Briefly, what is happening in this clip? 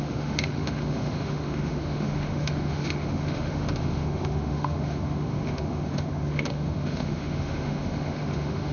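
A cat eating from a plastic dish, heard as faint, irregular small clicks. Under it runs a steady low rumble like distant road traffic.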